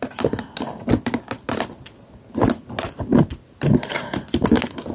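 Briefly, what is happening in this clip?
Handling noise: irregular soft clicks, taps and rubs of fingers on the phone and on the clear acrylic tarantula enclosure, with short pauses.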